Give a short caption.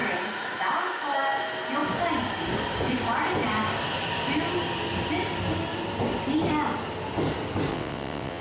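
A two-car JR 313-series electric train pulling away from the platform.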